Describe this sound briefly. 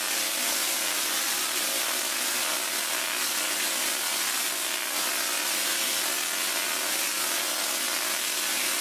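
BTC50 table-top Tesla coil firing, its sparks streaming from the top load into open air: a loud, steady, harsh spark buzz with a hum of evenly spaced low tones under it.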